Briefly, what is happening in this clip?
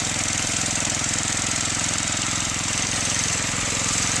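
Small old miner's tractor engine running with a fast, steady chug as the tractor drives along, heard close up from the seat.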